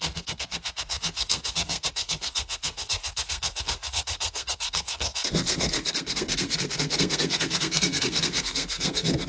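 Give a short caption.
Hand sanding of body filler on a steel lantern housing with sandpaper.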